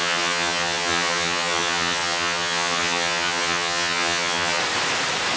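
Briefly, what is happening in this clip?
Multi-tiered waterfall cascading over terraced rock: a steady, unbroken rush of falling water.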